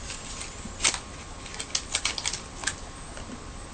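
A scatter of short, sharp clicks and crackles from hands handling and breaking pieces of chocolate, the loudest about a second in and a quick cluster near the middle.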